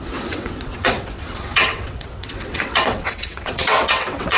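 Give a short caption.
Hands working on a motorcycle's corroded control cables: a run of irregular clicks, taps and scrapes as the parts are handled.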